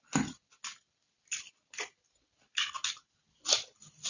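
Close-miked eating by hand: a string of short, separate chewing and mouth sounds, about eight in all, as a mouthful of rice, pork and fresh coriander is chewed; the loudest comes near the start.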